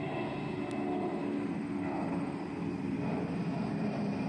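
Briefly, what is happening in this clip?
Airliner engines running as a plane passes.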